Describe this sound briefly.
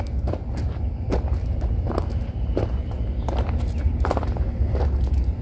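Footsteps crunching on gravel, irregular and fairly faint, over a steady low rumble.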